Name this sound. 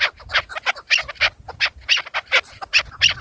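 chukar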